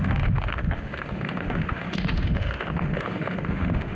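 Wind buffeting the microphone in an uneven low rumble, with scattered small knocks and water slapping against the kayak's hull.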